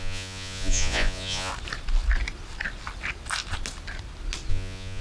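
Wet clay mud being pressed and patted by hand around a wrapped package: irregular squelching pats and crunches, with a few sharper clicks in the second half.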